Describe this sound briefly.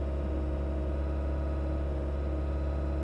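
Mecalac 6MCR compact tracked excavator's diesel engine running at a steady, unchanging pitch while the machine works slowly on the dirt in loader mode.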